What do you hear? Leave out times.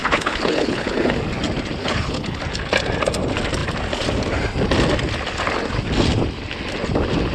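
Mountain bike rolling fast down a dirt trail covered in dry leaves: a steady rush of tyre noise with frequent small knocks and rattles from the bike over the bumps, under heavy wind noise on the microphone.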